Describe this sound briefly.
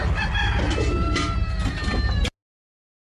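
A rooster crowing.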